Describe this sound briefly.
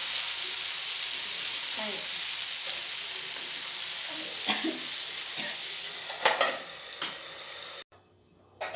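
Masala-coated milkfish slices shallow-frying in hot oil in a pan, a steady dense sizzle, with a metal spatula scraping and turning the pieces.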